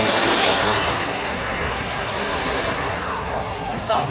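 Cuta-Copter Trident T5K fishing drone's motors humming in flight, a steady multi-toned hum that fades about half a second in, then a thin whine sliding slowly down in pitch as the drone flies out.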